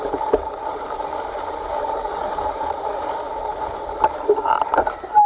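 A bike rolling along a leaf-covered dirt trail: steady tyre and drivetrain rattle with knocks over bumps, a short squeak about five seconds in, and then the riding noise stops.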